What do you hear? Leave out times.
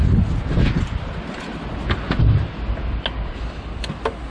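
Gloved hands working connectors and rubber vacuum hoses back onto a diesel engine's intake manifold: scattered light clicks and taps.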